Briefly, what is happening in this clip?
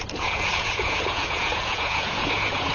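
Sea water washing against a rocky shore.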